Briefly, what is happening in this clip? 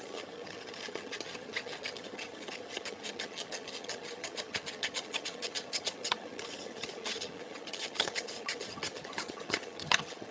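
Small scissors snipping through a printed sticker sheet.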